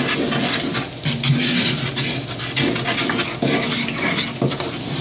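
Wooden spatula stirring thick coconut-milk curry gravy in a pan: soft, uneven wet swishing strokes.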